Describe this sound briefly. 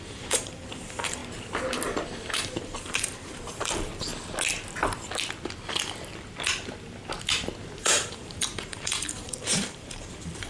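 Close-miked eating sounds: a person biting and chewing cheese burst pizza.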